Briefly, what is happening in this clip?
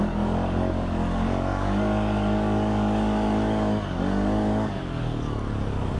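Motorcycle engine running hard.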